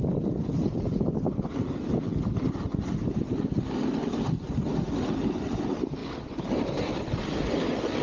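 Wind rushing over the microphone while snowboards slide over groomed snow: a steady rumbling hiss that gains a brighter scraping edge from about four seconds in.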